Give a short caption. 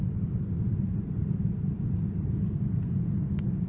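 Steady low rumble of cabin noise aboard a Boeing 787-9 airliner, with a few faint small clicks now and then.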